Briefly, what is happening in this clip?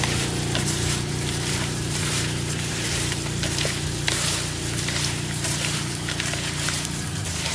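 A gloved hand mixing and squeezing small whole fish with a turmeric mixture in a plastic bowl: a steady run of small wet squishes and crackles, with the plastic glove rustling.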